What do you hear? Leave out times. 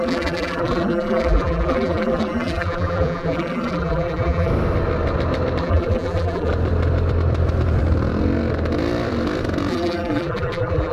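Dirt bike engine running while riding, its pitch rising and falling with the throttle, with a steady rush of wind noise over the microphone.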